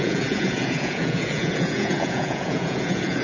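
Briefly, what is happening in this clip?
An EP1 electric locomotive passes close by hauling a long passenger train.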